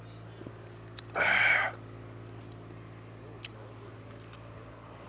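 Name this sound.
exhale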